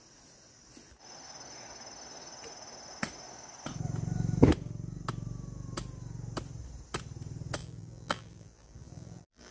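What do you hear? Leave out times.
Steady high-pitched insect chorus, like crickets, with scattered sharp knocks and snaps throughout.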